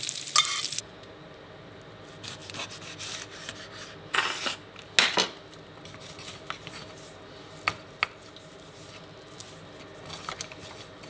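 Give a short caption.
Par-boiled potatoes sizzling in hot beef dripping in a metal roasting tin.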